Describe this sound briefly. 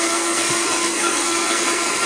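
Countertop blender motor running steadily at one constant pitch, emulsifying egg, cheese and mustard into mayonnaise as oil is drizzled in.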